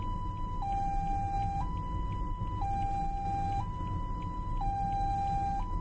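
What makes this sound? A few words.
ambulance siren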